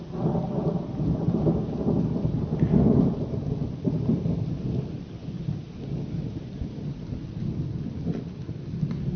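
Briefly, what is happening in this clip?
Thunder from a nearby lightning strike.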